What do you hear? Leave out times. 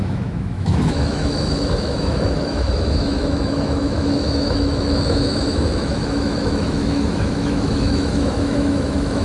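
Melbourne tram running close by: a steady electric hum and whine over a rumble of wheels.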